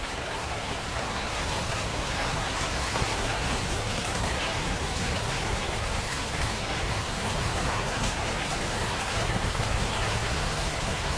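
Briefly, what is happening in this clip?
Steady rain falling: a dense hiss with scattered drop ticks.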